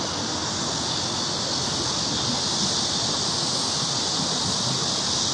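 Steady high-pitched drone of an insect chorus in summer heat, with a low, even rumble underneath.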